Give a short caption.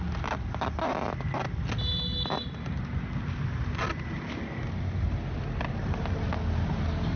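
Clear packing tape being pulled off its roll in short rips.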